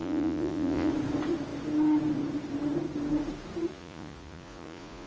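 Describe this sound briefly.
The 60-foot racing sailboat SMA whistling at speed: a steady whistling tone over the rush of water along the hull, the noise the boat starts to make above 23–24 knots.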